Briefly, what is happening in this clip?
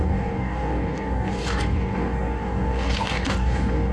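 A hooked striped bass splashing at the water's surface beside the boat as it is grabbed and landed.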